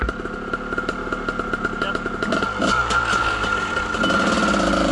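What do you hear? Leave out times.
Kawasaki KDX220 single-cylinder two-stroke dirt bike engine running on a trail ride, under the clatter and knocks of the bike bouncing over the rough ground.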